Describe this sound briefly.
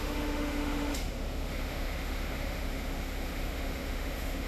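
Vehicle engine idling.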